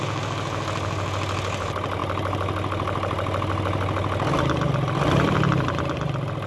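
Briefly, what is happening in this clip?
Hino J08C six-cylinder diesel engine running with its air compressor head off, with a fast knocking noise. The noise comes from the air compressor, whose connecting rod has excessive play from a worn bearing and whose piston has seized from overheating.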